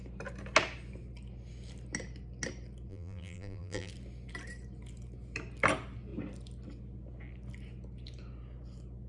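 Tableware clinking and knocking on a table: a handful of separate sharp clinks, the loudest about half a second in and about five and a half seconds in, over a steady low hum.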